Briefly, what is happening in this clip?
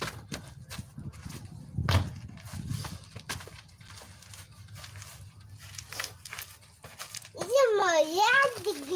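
Scattered knocks and taps as footballs are handled and bumped about on artificial grass.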